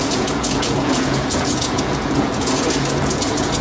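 Spice shaker shaken repeatedly over the fish, its dry granules giving a quick run of scratchy rattles.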